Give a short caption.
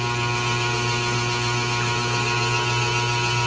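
A steady electrical hum made of many fixed tones, unchanging in level.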